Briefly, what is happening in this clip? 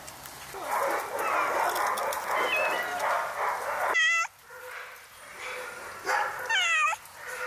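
Dogs barking in a jumble.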